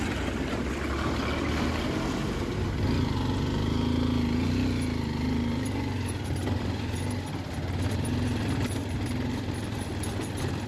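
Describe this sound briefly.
Honda XR150L's single-cylinder four-stroke engine running as the bike is ridden over a dirt road, with road noise.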